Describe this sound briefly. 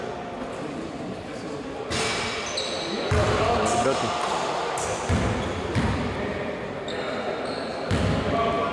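Basketball bouncing on a hardwood gym court during a game, sharp thuds scattered throughout, with players' voices calling out, echoing in a large sports hall.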